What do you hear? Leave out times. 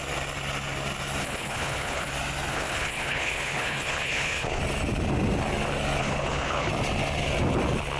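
Air ambulance helicopter running on the ground, a steady engine drone with a high whine.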